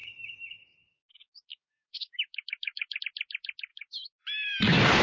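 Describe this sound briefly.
Bird chirping and fast trills in short phrases with silent gaps between them, repeating as a loop.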